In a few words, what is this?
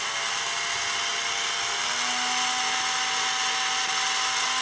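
model train motor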